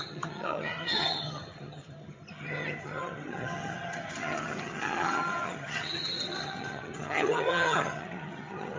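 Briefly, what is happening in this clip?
Coaches and spectators shouting and calling out during a wrestling bout in a large hall, several voices overlapping.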